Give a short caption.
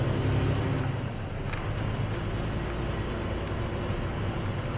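Mack dump truck's diesel engine heard from inside the cab, revving up and dropping back again and again as the driver shifts up through the gears of the Eaton Fuller manual transmission.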